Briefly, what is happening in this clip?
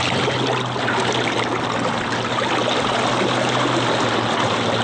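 River current rushing and splashing along the side of a boat, with a few sharper splashes as a hooked steelhead thrashes at the surface alongside.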